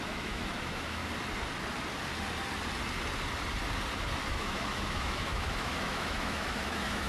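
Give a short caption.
Steady city street ambience: a continuous hum and rumble of road traffic, with no distinct single events.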